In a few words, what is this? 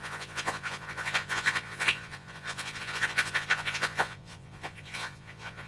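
slime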